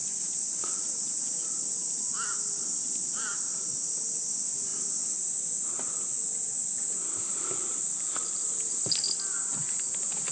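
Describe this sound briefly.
Steady, high-pitched chorus of insects buzzing without a break.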